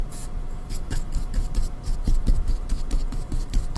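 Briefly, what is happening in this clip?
Paintbrush scratching and dabbing acrylic paint on paper in quick, uneven strokes.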